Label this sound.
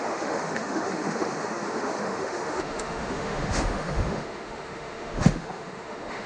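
stream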